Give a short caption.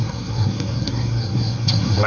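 Insects chirping in a steady, even rhythm under a low hum. Two loud breathy sounds cut across it.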